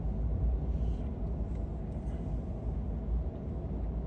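A car driving along a highway, heard from inside the cabin: a steady low rumble of road and engine noise.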